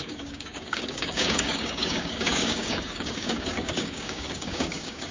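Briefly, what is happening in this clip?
Heavy rain and hail pelting down in violent storm winds, a dense crackle of countless small impacts.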